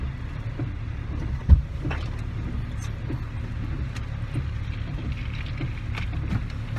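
Car engine running, a steady low rumble heard from inside the cabin, with one sharp thump a little under one and a half seconds in.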